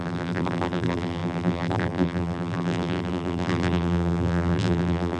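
Riverside ambience: a steady rush of river water with wind buffeting the microphone, and scattered short high chirps over it.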